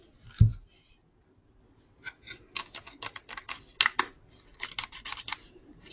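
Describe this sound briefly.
Scattered clicks and light knocks of the opened Ridgid Gen5 drill's plastic housing and parts being handled.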